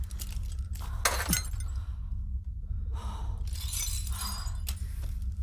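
Glass smashed by a cloth-wrapped fist: a sharp shatter about a second in, then shards tinkling and clinking down about two seconds later, over a steady low drone.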